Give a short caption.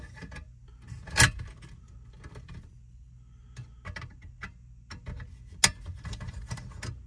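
Irregular metallic clicks, taps and clatter of hand work in a metal electrical disconnect box: a screwdriver on the terminals, wires being pushed and bent into place. A low steady hum runs underneath.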